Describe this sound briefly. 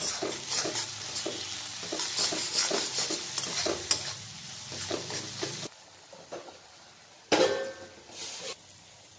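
Steel spatula stirring and scraping sliced onions and spices around a metal kadai.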